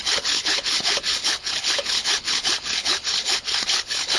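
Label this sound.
saw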